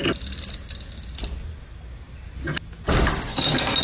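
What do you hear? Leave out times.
Steel brake-line flaring tool clinking and rattling as its yoke and clamp bar are worked off a brake line in a bench vise, in two bursts.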